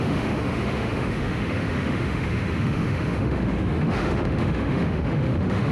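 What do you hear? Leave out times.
Loud, steady rush of freefall wind buffeting the camera's microphone as the skydivers fall after leaving the aircraft.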